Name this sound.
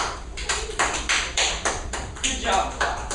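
clapping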